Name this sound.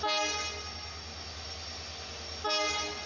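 train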